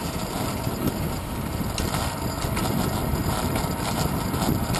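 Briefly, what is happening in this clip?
Wind rushing over a handlebar-mounted GoPro Hero 2 on a moving bicycle, with a steady low rumble from the tyres and road.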